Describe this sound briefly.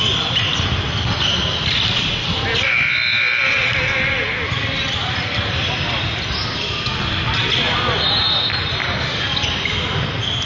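Basketball game in a large echoing gym: a ball bouncing and being dribbled on the hardwood court, sneakers squeaking, and players and spectators talking in the background.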